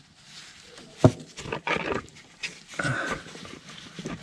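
A sharp knock about a second in, then a few short grunts and breaths from a man straining to reach up under a side-by-side and unscrew a differential drain plug.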